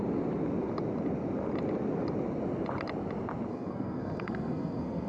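Steady rushing of river water pouring over a low-head dam, mixed with wind on the microphone, with a few faint short clicks.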